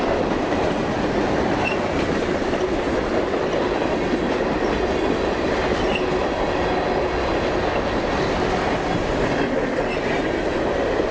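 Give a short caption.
Loaded freight cars of a long mixed train (tank cars, covered hoppers, gondolas) rolling past at about 34 mph. Steel wheels run steadily on the rails, with a few faint, brief high squeaks.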